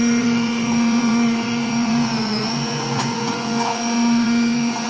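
Hand-held immersion blender running steadily, puréeing a thick cooked gravy into a fine paste. Its motor whine dips briefly in pitch about halfway through.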